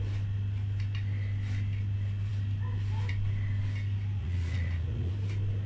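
A steady low hum, with faint, irregular light taps and handling noises from hands tucking and folding the edges of pizza dough in a baking pan.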